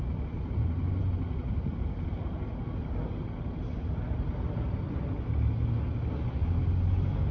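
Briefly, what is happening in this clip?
Bus engines and road traffic rumbling steadily at a bus station.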